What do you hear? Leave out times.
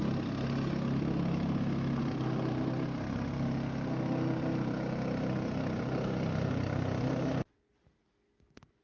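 Small petrol engine driving a galangal and lemongrass chopping machine, running steadily at speed while chopped material pours from the outlet.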